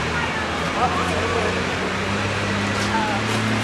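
Steady town traffic noise with a low engine hum, and faint voices of people talking at a distance.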